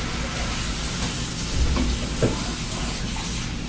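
Food sizzling in a hot frying pan: a steady hiss that slowly fades, with a few faint clicks.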